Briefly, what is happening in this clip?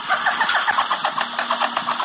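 Hand sawing with a thin-bladed wooden frame saw into a wooden board: continuous rasping push-pull strokes.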